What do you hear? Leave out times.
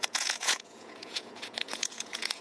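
Small paper packets being torn open and crinkled.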